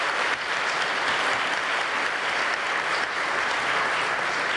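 A seated audience applauding, many people clapping in a steady, dense patter.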